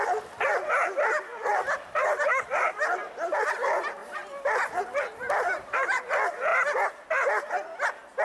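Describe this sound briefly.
German shepherd whining and yipping excitedly, almost without a break, in the high arousal of protection bite work.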